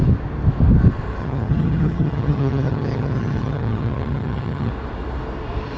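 Wind buffeting the microphone in irregular low gusts for the first two seconds or so, then settling into a steady low outdoor rumble with a faint hum.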